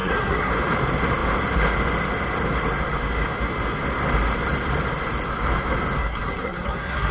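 Riding noise on a Honda CBF 125 motorcycle at road speed: steady wind rumble and road noise, with the bike's small single-cylinder engine running underneath.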